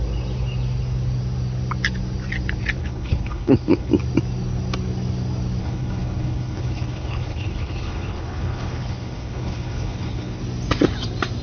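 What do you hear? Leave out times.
Chewing close to the microphone: short crunching clicks in three clusters as a Japanese beetle's hard shell is bitten through, over a steady low hum.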